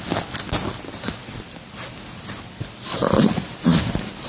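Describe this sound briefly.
Labrador Retriever puppy mouthing and chewing at a quilted blanket: faint scattered clicks and smacks.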